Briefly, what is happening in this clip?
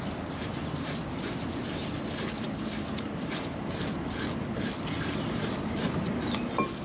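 Light metallic ticking and clinking of a steel socket turning on the 18 mm caliper carrier bolts of a Land Rover Freelander 2's front brake as they are undone.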